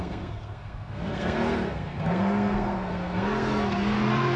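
Formula Offroad buggy's engine at high revs as it claws up a steep sand slope. The revs rise about a second in, drop briefly around two seconds, then are held high.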